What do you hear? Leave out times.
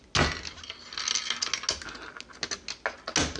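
Plastic housing of a Hornady Rapid Safe shotgun wall lock clicking and knocking as it is handled and pressed down on a wooden desk.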